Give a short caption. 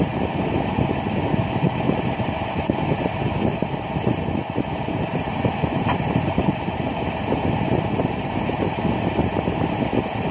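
Steady engine-room machinery drone, rough and continuous.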